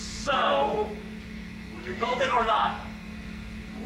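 Steady electrical mains hum, a constant low tone, under two short bursts of a person's voice, about half a second in and just past two seconds.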